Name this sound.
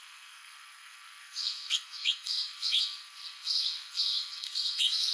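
songbird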